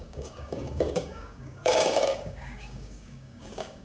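Cups being handled and stacked: a few light knocks, and about one and a half seconds in one loud, sudden clatter that dies away within half a second.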